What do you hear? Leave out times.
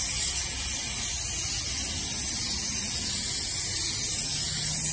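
Aerosol spray adhesive hissing from the can in long, nearly continuous passes.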